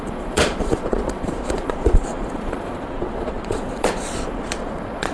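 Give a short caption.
Cardboard box being cut open with a knife: irregular scrapes, taps and knocks as the blade slices the packing tape and the flaps are pulled apart.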